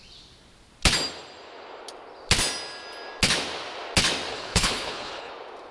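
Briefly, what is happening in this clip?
Suppressed AR-style .22 rifle shots, each answered by the ring of a struck steel target.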